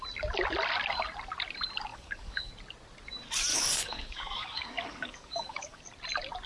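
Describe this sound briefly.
Water splashing and sloshing as a hooked chub fights at the surface on a bent fly rod.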